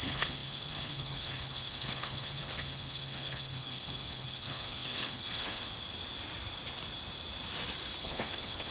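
Insects buzzing steadily at a high pitch, with a few faint rustles of dry leaf litter.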